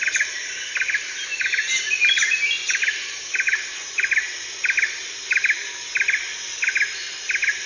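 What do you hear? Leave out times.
Tropical forest ambience.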